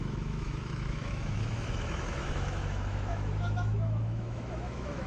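Road traffic passing close by: a vehicle engine's steady low hum, strongest in the middle, over a wash of road noise.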